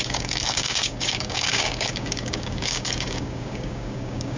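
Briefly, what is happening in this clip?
Plastic packaging being crinkled and pulled open by hand as a bracelet is unwrapped.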